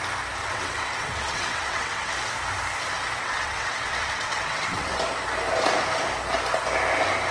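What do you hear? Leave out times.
Battery-powered toy trains running on plastic track.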